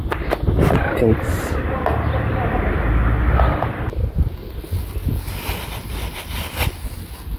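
Close rustling and handling noise for about four seconds, with a few sharp clicks, then faint scattered ticks.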